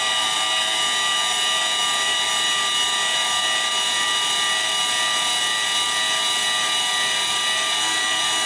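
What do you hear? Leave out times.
Celestron CGX equatorial mount's drive motors slewing at full speed.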